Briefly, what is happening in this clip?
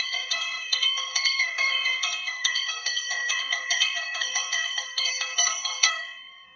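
Bells ringing in quick, even repeated strokes, several clear tones sounding together.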